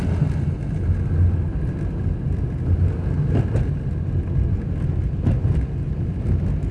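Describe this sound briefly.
A car driving along an unpaved dirt road, heard from inside the cabin. The engine and tyres make a steady low rumble on the loose surface, with scattered small ticks.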